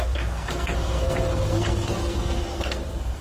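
Scattered sharp metal clicks and taps of pipe wrenches being fitted and shifted on the steel casing of a submersible pump, over a steady low hum.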